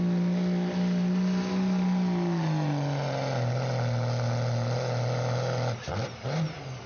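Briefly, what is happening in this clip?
Diesel pickup truck engine running flat out while pulling the sled.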